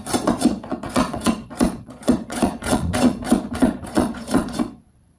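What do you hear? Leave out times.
Hand-tool work on the press.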